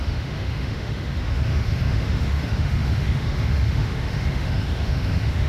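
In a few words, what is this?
cockpit noise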